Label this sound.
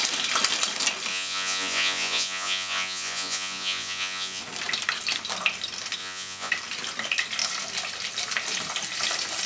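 newspaper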